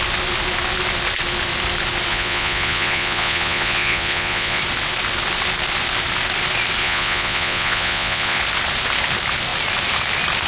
Bees on a huge kiwi plant
A recording of a lot of beens harvesting a huge kiwi plant